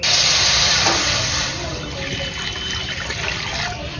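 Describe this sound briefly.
Water poured from a plastic jug into a black iron wok, splashing as the pan fills.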